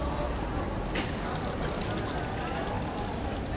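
Busy pedestrian street ambience: the chatter of passers-by over a steady low rumble of the city, with a sharp click about a second in.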